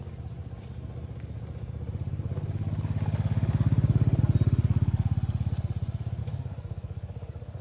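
A motor vehicle passing: its engine hum grows louder to a peak about four seconds in, then fades away.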